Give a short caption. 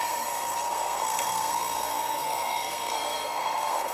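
Eastwood 4 x 36 in belt / 6 in disc bench sander grinding the rough chop-saw-cut edge of a piece of metal on its 80-grit disc, deburring and beveling it. A steady grinding hiss runs over the motor's steady whine.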